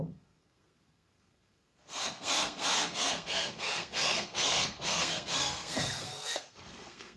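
A cordless drill boring into timber in short bursts, about two a second, the motor pitch rising with each trigger pull, after a few faint clicks at the start.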